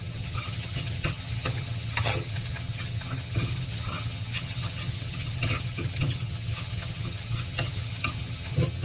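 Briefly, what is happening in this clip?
Sliced onions sizzling in a hot ridged grill pan, with metal tongs now and then clicking and scraping against the pan as they are turned. A steady low hum runs underneath.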